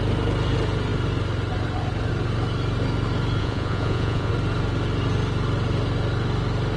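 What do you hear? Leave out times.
Small motorbike engine running steadily at low speed.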